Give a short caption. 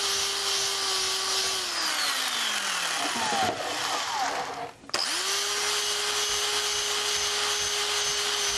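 Cordless drill spinning a fine hone up and down a valve guide bore in an aluminium Porsche 911 cylinder head, the motor running steady with a scraping hiss.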